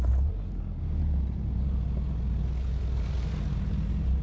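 Car running with a steady low rumble.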